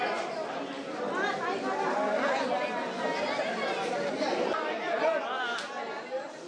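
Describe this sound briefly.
A crowd of people talking over one another, a steady mix of overlapping voices with no single speaker standing out.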